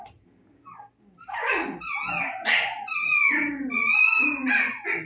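A litter of 25-day-old husky puppies squealing and yipping while they wrestle, a run of high-pitched cries starting about one and a half seconds in.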